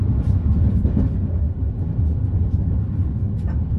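Steady low rumble of a passenger train rolling along the track, heard from inside the coach, with a few faint clicks.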